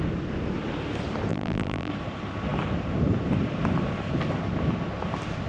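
Wind blowing across the microphone, a steady rushing noise that rises and falls slightly.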